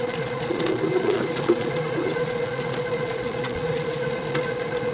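Electric mixer motor running steadily with a constant hum while it blends cream cheese and sugar, with a few faint clicks of items being handled.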